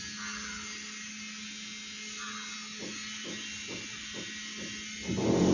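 Steady low electrical hum with a few faint clicks past the middle; a louder, fuller sound breaks in near the end.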